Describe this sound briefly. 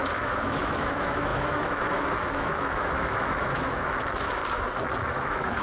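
Steady hiss of riding noise from a moving bicycle, tyre and wind noise mixed with passing car traffic, holding an even level throughout.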